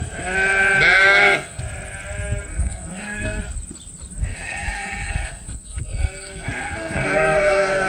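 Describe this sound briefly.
Suffolk ewes bleating over and over, each call wavering in pitch, some loud and close.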